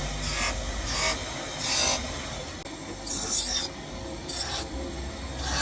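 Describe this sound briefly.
A motor-driven wheel hums while a wooden knife handle.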